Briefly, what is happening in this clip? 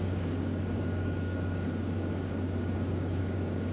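Water-well drilling rig's Cat 3406 diesel engine and air compressor running steadily at high speed, blowing air down the hole to clear cuttings out of the well.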